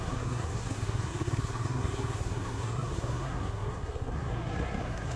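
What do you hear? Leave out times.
Honda CRF450RL's single-cylinder four-stroke engine running steadily as the dirt bike rides through a shallow creek and onto a dirt trail.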